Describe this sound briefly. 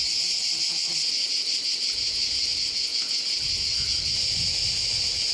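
Insect chorus shrilling steadily at a high pitch, with a fine rapid pulse; a low rumble comes and goes underneath.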